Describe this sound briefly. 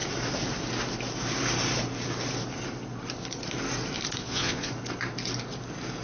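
Plastic condiment packet being torn open and crinkled in the hands.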